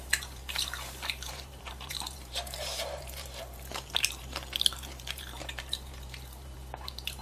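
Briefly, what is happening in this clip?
Close-miked chewing of spicy rabokki and fried dumplings: wet mouth sounds with crunches and sharp clicks scattered throughout, over a steady low electrical hum.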